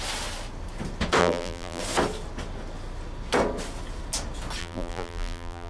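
Irregular knocks and thuds, about one every second, some sharper than others, over a steady low hum.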